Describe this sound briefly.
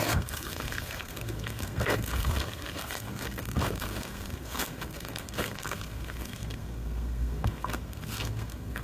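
Thick slime being worked by hand, stretched, squeezed and pressed flat.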